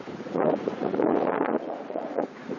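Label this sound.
wind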